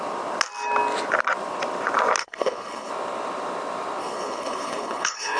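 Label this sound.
air rifle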